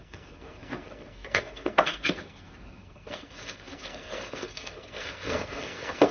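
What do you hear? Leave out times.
Cardboard box flaps and packing paper rustling and crinkling as a toy box is opened by hand, with scattered sharp clicks and taps of the cardboard.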